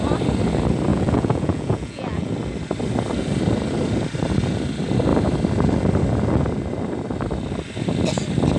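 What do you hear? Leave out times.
Loud, rushing wind buffeting the phone's microphone, mixed with the running noise of a moving vehicle.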